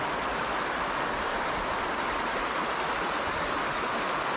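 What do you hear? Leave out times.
River water rushing in white rapids over a shallow, mossy rock ledge.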